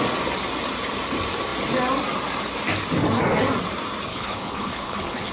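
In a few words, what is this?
cookie cutter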